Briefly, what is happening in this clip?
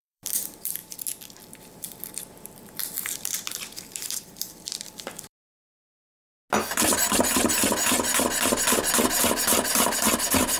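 Chef's knife rapidly chopping a garlic clove on a wooden cutting board.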